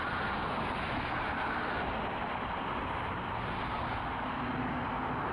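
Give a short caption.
Road traffic at an intersection: a steady wash of tyre and engine noise from cars going by.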